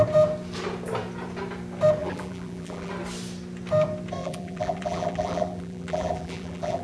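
Stepper motors of a CNC-converted Grizzly G0602 lathe driving the carriage in a string of short moves, each a brief whine with clacks, over a steady electrical hum; the spindle is not turning. Something in these moves sounds to the machinist like the Z axis skipping.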